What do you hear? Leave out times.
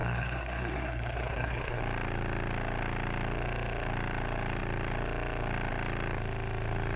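Scooter engine idling at a standstill.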